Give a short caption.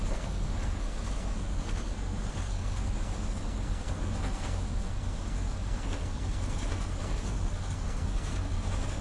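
Inside the cab of a 1982 Chevy Blue Bird school bus at steady cruising speed: a loud, unbroken low drone of engine and road noise, with many small rattles and clicks on top.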